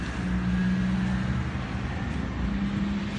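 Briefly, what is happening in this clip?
City street traffic: a steady wash of car and bus engines running and passing, with a low engine hum that swells and fades.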